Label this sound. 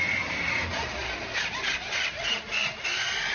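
toy truck motor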